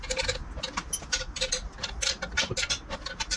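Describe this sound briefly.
A 12 mm ratcheting wrench clicking as bolts are tightened down.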